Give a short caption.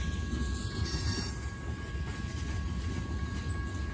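Freight train of covered hopper cars rolling past close by: a loud, steady low rumble of wheels on rail, with scattered clicks from the rail joints. A thin, steady high-pitched squeal sits over it.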